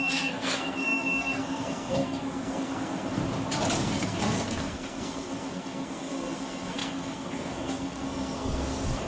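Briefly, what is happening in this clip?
Inside an NGT8B low-floor tram: the rolling noise dies away as it halts at a stop, leaving a steady electrical hum from the standing car.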